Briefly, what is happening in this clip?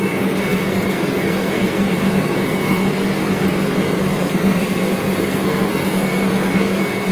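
Hurco BMC 20 CNC vertical machining center milling metal: the spindle-driven end mill runs steadily through the cut with a high whine over a low hum.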